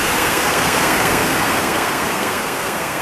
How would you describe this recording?
On the shore with some strong wind and breaking waves, freezing cold and no other people around. Binaural recording with Sennheiser Ambeo Smart Headset, flurry wind shield (like regular headphones), iPhone 8 plus, Voice Record Pro.